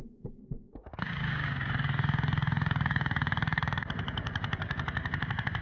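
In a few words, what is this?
tractor engine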